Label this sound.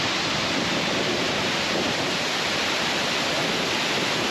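waterfall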